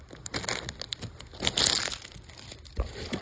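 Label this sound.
plastic wrap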